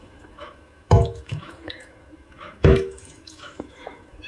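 A spoon knocking twice, about a second in and again near three seconds, each knock with a short ring, as a thick wet curry is spooned onto a ceramic plate, with small soft wet sounds between the knocks.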